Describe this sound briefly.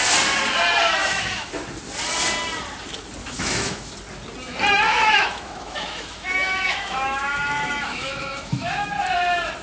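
A flock of Aradi goats bleating over and over, many short, quavering calls overlapping.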